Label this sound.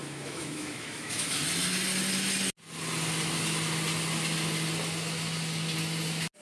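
motor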